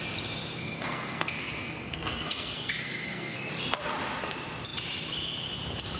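Badminton rally: sharp racket hits on the shuttlecock about once a second, with players' shoes squeaking on the court floor.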